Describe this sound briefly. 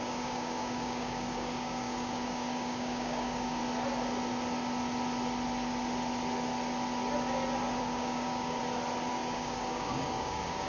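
EPS foam block moulding plant machinery running steadily: a continuous whir with several steady humming tones.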